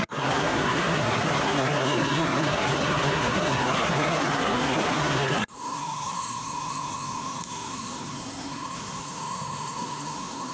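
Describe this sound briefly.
Steady roar of a ship's machinery.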